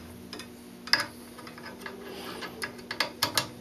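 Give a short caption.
Irregular small metallic clicks and taps of a hex key turning screws back into the rear of an AR-50 rifle's receiver, with handling knocks of the rifle on a table.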